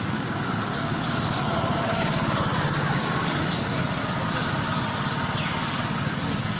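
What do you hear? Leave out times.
Road traffic: the steady noise of motor vehicles.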